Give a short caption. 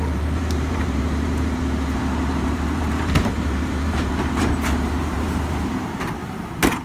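Crane Carrier garbage truck's diesel engine running steadily behind a Leach rear-loader packer while the hydraulic cart tippers lift and dump wheeled trash carts.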